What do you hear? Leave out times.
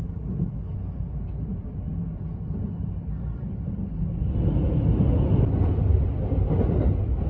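Running noise of a Shirasagi limited express electric train heard inside the passenger car, a steady rumble of wheels on rail.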